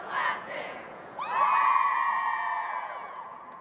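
A group of cheerleaders' voices: a unison chant ends about a second in, then the whole squad breaks into a loud, high-pitched group cheer and screaming that gradually fades away.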